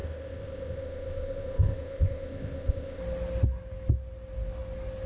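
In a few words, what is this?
electrical hum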